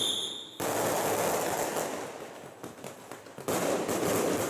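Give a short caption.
Daytime fireworks and firecrackers going off in dense, rapid crackling.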